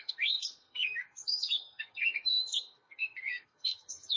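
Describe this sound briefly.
Gray catbird singing: quick runs of varied short notes, no two alike.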